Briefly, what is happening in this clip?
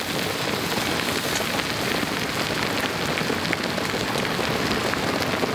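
Steady rain falling, an even continuous hiss.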